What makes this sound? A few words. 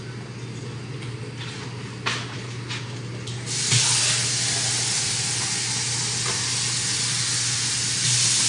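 cooking pot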